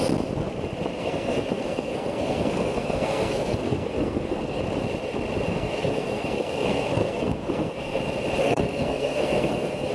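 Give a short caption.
Triumph Thunderbird 900 three-cylinder motorcycle engine running steadily while the bike is ridden along a road.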